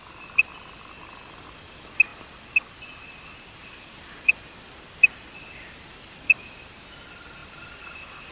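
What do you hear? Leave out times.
Male tree frogs giving advertisement calls to females.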